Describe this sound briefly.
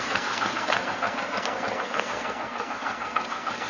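Narrowboat diesel engine running at low revs with a steady, even chugging beat.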